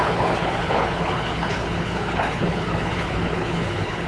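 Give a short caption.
Toronto Rocket subway car running into a station, heard from inside the car: a steady rumble of wheels and running gear with a low steady hum, slowly getting quieter as the train slows.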